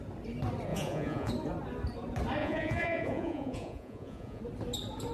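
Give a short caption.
Basketball dribbled on a concrete court, bouncing repeatedly at uneven intervals.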